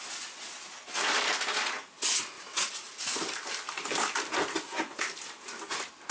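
Packing materials being handled: plastic sheeting and cardboard rustling and scraping, with a few sharp knocks as pieces are moved about.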